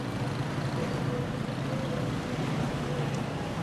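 Street traffic: cars driving past close by over a steady low engine hum.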